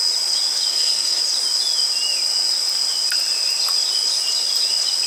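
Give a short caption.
Lake water splashing and streaming off a wet cast net as it is handled.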